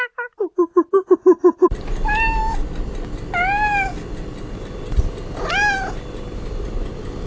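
A rapid series of short calls from a gelada, about five a second, stops about one and a half seconds in. A domestic cat then meows three times, each call rising and then falling in pitch, over a steady background hiss.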